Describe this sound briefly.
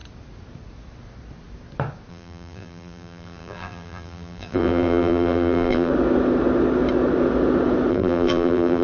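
A few sharp knife taps on a wooden cutting board as bacon is diced.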